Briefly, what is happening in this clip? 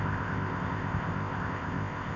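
Steady loud drone of machinery in a grain elevator's unloading shed, with a constant low hum. Scattered light clicks and clanks come through as a hopper-bottom trailer's gate is worked open by hand.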